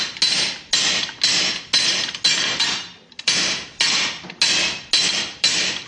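Hand hammer striking the top die of a guillotine pipe swage, about two ringing blows a second with a brief pause just past halfway. The blows are necking down a hot 1-inch steel pipe held in the swage.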